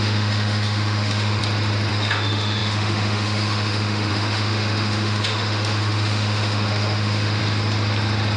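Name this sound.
filling machine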